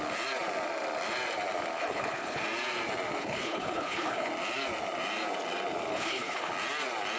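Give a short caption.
Four O.S. 65AX two-stroke glow engines on a large radio-controlled model plane running together.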